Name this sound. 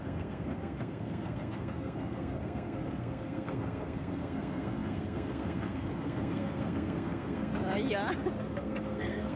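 grape harvester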